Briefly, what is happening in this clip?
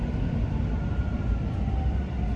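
Bombardier T1 subway train on Toronto's Line 2 heard from inside the car: a steady low rumble as it runs in and slows into a station.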